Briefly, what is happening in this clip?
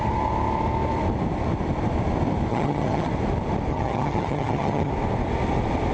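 Sodi kart's engine running at racing speed, heard from the driver's seat.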